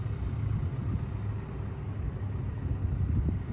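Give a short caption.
2020 Case CX210D excavator's diesel engine running, working the hydraulics as the boom, arm and bucket move.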